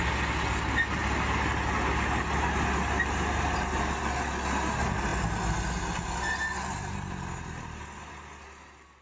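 Heavy diesel engine of a dump truck or crawler dozer running steadily with a low drone, fading out near the end.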